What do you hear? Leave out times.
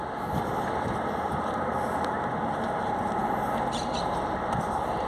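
Steady outdoor motor-vehicle noise from a street, an even continuous rumble.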